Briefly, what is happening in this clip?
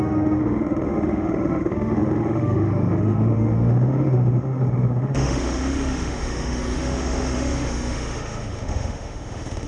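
Kawasaki KLR 650 single-cylinder four-stroke engine running under way on a loose dirt track, heard from the rider's position; its note rises and falls as the throttle opens and closes.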